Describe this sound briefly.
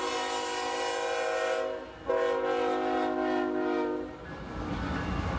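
CSX freight locomotive's air horn sounding four long chord blasts as the train passes close by. Between blasts, the low rumble of the locomotive and the wheels of covered hopper cars clacking over the rail joints.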